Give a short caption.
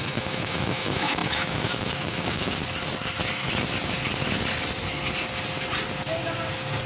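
High-pressure washer jet hissing steadily as it blasts dried cement off a metal trolley frame, with water spattering off the metal and a faint steady tone under the hiss.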